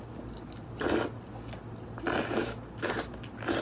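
A person slurping jjajangmyeon (noodles in black bean sauce) up from chopsticks: four short sucking slurps, one about a second in, then three in quick succession in the second half.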